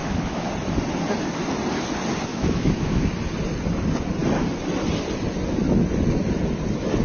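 Sea surf breaking and washing over shoreline rocks, with wind buffeting the microphone.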